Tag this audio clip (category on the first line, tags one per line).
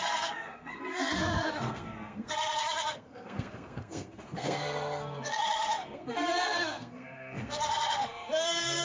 Sound effects > Animals
rooster
farm
barnyard
barn
goat
guineafowl
sheep
livestock